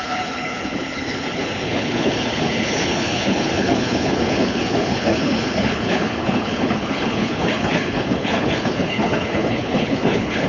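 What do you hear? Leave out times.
A train approaching and passing.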